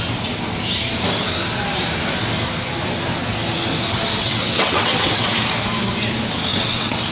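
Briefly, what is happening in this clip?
Several electric RC stadium trucks racing: their motors whine, rising and falling in pitch again and again as they speed up and slow through the corners, over a steady hall noise.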